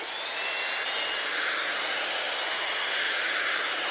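Corded 1/2-inch drill with a paddle mixer blade spinning up and running steadily, churning mortar of sand and type S cement in a plastic bucket. The motor's whine rises as it spins up at the start, then holds steady under the churning of the mix.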